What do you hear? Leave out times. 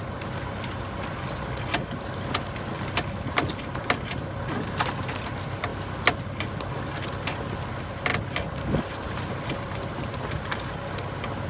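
A sailing ketch's auxiliary engine running steadily with an even low hum, with scattered light clicks and knocks over it.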